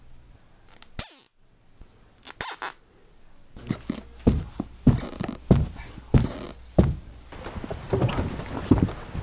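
Two sharp bangs, then a run of heavy thuds about every half second, followed by a few more irregular knocks.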